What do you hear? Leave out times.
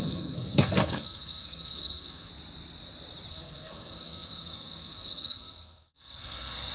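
Insects, crickets or similar, singing in a steady high-pitched chorus.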